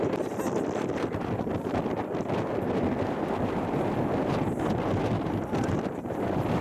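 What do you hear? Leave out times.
Avro Lancaster's four Rolls-Royce Merlin V12 engines droning as the bomber flies past overhead.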